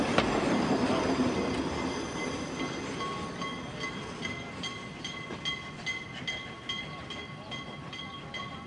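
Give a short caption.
Narrow-gauge steam locomotive I K 54 working past.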